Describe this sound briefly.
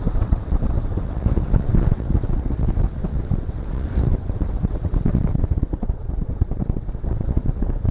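Onboard recording from a model aircraft.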